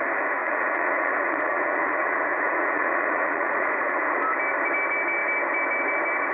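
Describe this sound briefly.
Tecsun PL-880 shortwave receiver in LSB mode giving steady band-limited hiss and static through its speaker while being tuned across the 80-metre amateur band. A few faint, brief whistling tones come and go in the noise.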